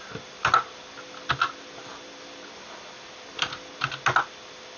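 Computer keyboard typing: keys struck in short clusters of two or three clicks, with pauses of up to two seconds between clusters.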